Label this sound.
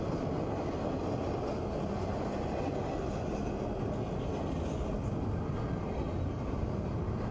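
freight train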